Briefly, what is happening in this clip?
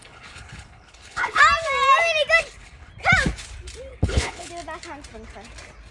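High-pitched children's voices in short excited calls and squeals, their pitch sliding up and down, with a few dull thumps of bouncing on a trampoline mat.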